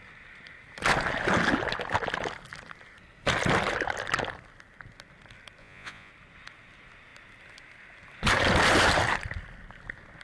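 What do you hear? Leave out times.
Hurricane storm-surge waves breaking and splashing.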